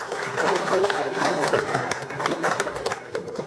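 Applause from a small standing audience, many hands clapping at once, thinning out near the end.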